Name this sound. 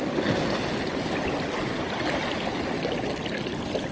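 sea water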